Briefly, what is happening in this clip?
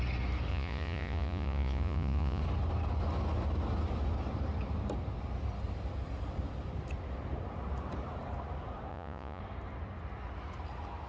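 A motor vehicle passing by.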